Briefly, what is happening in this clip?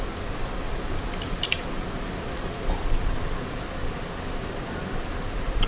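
Computer mouse clicking.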